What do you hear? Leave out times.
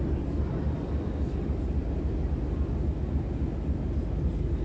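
Steady low rumble of a boat under way, its engine drone mixed with wind and water noise.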